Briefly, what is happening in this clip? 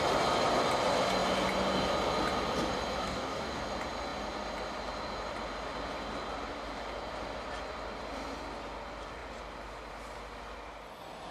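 A freight train passing close at speed.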